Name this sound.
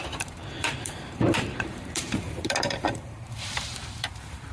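hand tools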